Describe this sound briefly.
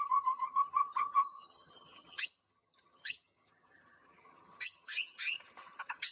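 White-rumped shama (murai batu) singing.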